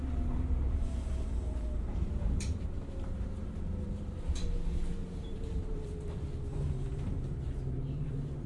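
Interior running sound of a JR East 107 series electric train slowing down: the whine of its MT54 traction motors and gearing falls steadily in pitch over a low rolling rumble. Two sharp clicks come about two seconds apart.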